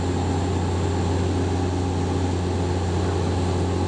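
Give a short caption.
Steady drone of a Bombardier Dash 8 Q400's turboprop engine and six-bladed propeller, heard inside the cabin during the climb after takeoff: a strong low hum with evenly spaced steady tones above it and a rushing hiss.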